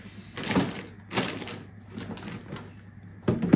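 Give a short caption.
A plastic freezer drawer and frozen food packets being handled: rustling bags, knocks and the drawer sliding.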